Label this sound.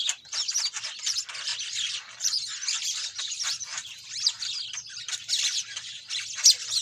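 birds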